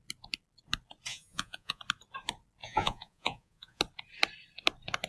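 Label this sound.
stylus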